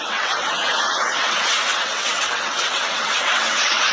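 Truck-mounted multiple rocket launchers firing a salvo: a loud, steady rushing roar of rocket motors that runs on without a break.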